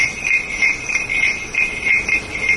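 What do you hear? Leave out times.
Small metal bells shaken continuously.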